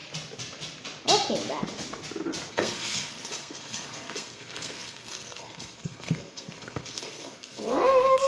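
Packaging being handled: a cardboard shipping box and bubble wrap rustling and crackling with many small clicks. A brief vocal sound comes about a second in, and a longer drawn-out one near the end.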